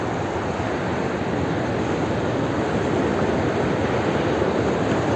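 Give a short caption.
Sea surf washing onto a flat sandy beach.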